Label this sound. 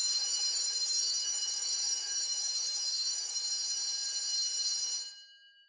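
electric bell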